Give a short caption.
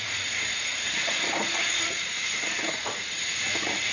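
A passing motor vehicle.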